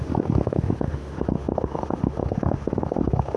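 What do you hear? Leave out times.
A vehicle engine running steadily at a low hum on the move.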